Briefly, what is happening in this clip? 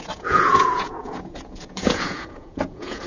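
Footsteps crunching over loose, dry rubble on a rock floor, several uneven steps.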